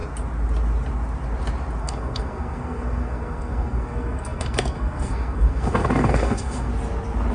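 Light scattered clicks and taps of small plastic model kit parts being handled and fitted by hand, with a short rustle about five and a half seconds in.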